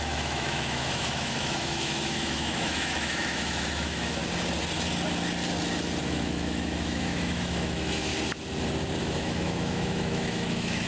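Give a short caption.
Diesel engine of an LIRR DM30AC dual-mode locomotive running with a steady low drone.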